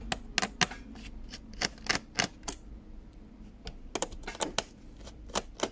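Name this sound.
screwdriver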